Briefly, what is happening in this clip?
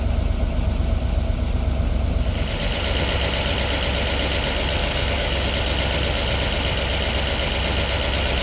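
A 1967 Corvette's 427 cubic inch, 435-horsepower Tri-Power big-block V8 idling.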